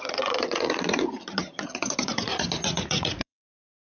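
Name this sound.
palette knife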